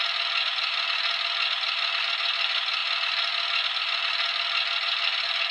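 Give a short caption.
Sound-decoder recording of an EMD 6-645 diesel prime mover, a six-cylinder two-stroke, played through a model locomotive's small speaker, so it is thin with almost no bass.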